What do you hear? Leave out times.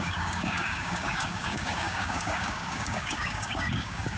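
A horse's hoofbeats on soft arena dirt as it canters under a rider.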